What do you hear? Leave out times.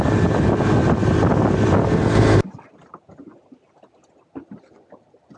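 Boat motor running steadily.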